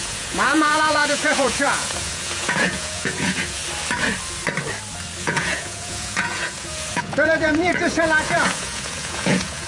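Hot oil sizzling in a large wok as pig intestines with scallion, ginger and garlic are stir-fried, the spatula scraping and clicking against the wok throughout. Two brief pitched sounds stand out, about a second in and again about three quarters of the way through.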